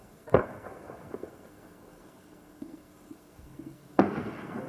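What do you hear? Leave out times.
Aerial fireworks bursting.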